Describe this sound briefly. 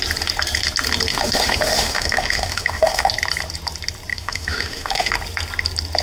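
Rose water poured from a glass kettle through its strainer lid into a glass mug, trickling in a thin stream with many small drips and splashes.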